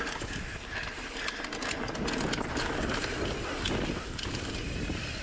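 Mountain bike ridden fast on a dirt trail: a steady rumble of the tyres on dirt, with frequent clicks and rattles of the bike over bumps, getting louder about one and a half seconds in.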